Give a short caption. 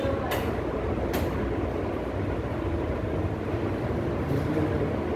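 Steady hum and air noise of ceiling fans running.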